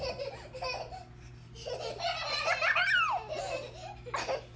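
A toddler laughing in several short bursts, with a high voice whose pitch rises and falls.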